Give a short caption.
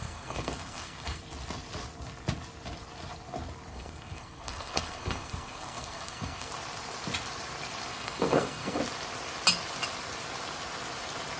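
Minced chicken sizzling in oil in a nonstick frying pan, stirred with a plastic spatula.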